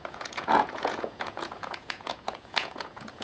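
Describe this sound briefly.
Plastic anti-static bag around a graphics card crinkling and crackling as hands turn it over and unwrap it, in irregular rustles and clicks.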